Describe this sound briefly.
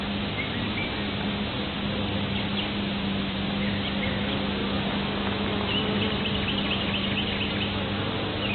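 Honeybees buzzing steadily around an open hive: a continuous low droning hum of many wings.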